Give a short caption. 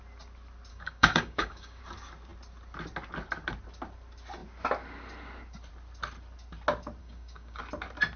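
Orange quick-release bar clamps being fitted and tightened on a wooden jig on a wooden workbench.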